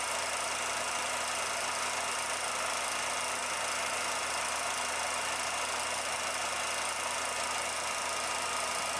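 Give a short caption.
Steady machine-like hum and hiss with a few constant tones, unchanging throughout. It is a noise bed under silent film, not sound from the pottery work shown.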